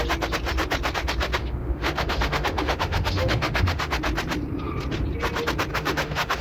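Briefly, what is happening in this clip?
Stiff hand brush scrubbing a wet, foamy rug in fast, even back-and-forth strokes, with a couple of short pauses.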